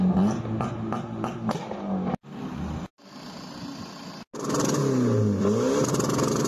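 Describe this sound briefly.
Car engines being revved over and over, the engine note climbing and dropping again and again. The sound comes in separate short bursts with abrupt cuts between them.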